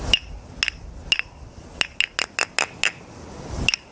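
A pair of wooden clapsticks struck together, each strike a sharp click with a short bright ring. There are three slow strikes about half a second apart, then a quicker run of six at about five a second, and one last strike near the end.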